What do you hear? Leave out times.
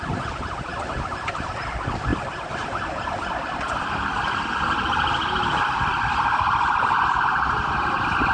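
Ambulance siren wailing and growing steadily louder as it approaches.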